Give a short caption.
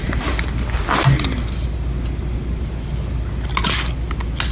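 Freshly sharpened cheap pocketknife blade slicing through thin receipt paper held in the hand: a string of short, irregular cutting and tearing strokes during a sharpness test.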